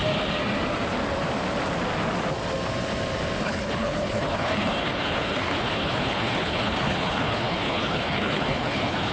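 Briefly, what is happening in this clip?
An iFlight Nazgul5 V2 FPV quadcopter's motors and propellers running in flight: a steady whine over a dense rush of noise, its pitch stepping up and down a few times with throttle changes.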